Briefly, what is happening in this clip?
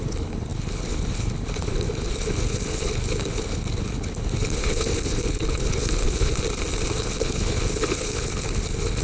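Fine snow grains pattering and hissing against a camera sitting in the snow, a dry crackling hiss that swells a few times.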